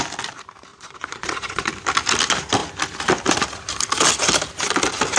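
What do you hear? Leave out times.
Plastic blister packaging crinkling and crackling as the fish gripper is pulled out of it.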